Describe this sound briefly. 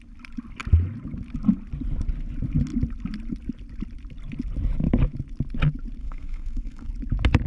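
Muffled underwater sound of water moving around a submerged camera, with gurgles, short gulping sounds and a few sharp knocks scattered throughout.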